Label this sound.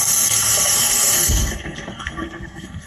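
stirring utensil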